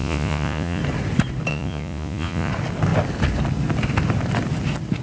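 Dry sand-and-cement lumps crumbled in the hands, with a dense gritty crackle of many small snaps as pieces break, and grains and dust pouring onto loose sand.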